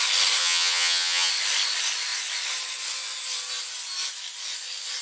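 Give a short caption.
Angle grinder with an abrasive disc grinding the steel of an axe head: a steady high motor whine over a rasping hiss.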